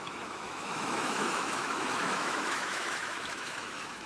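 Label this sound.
waves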